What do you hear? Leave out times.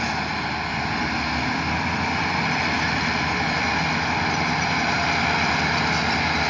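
Diesel engine of a single-drum road roller running steadily while the machine works over loose soil.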